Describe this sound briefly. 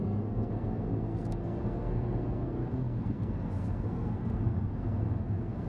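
Car engine and tyre noise from inside the cabin while driving: a steady low rumble, with the engine note climbing slowly and dropping back several times as the car picks up speed and shifts gear.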